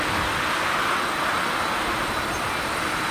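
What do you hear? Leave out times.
Steady hum of Boeing 787 airliners' jet engines at taxi power.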